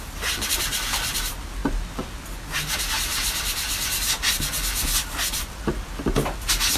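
Ink sponge rubbing ink onto cardstock: faint rubbing in several strokes of about a second each.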